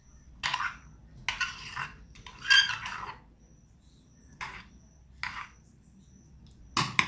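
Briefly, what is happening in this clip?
A spoon stirring and scraping around a bowl of white-glue slime as activator is mixed in and the mix thickens. Scattered taps against the bowl alternate with runs of wet scraping.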